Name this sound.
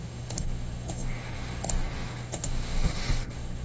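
computer mouse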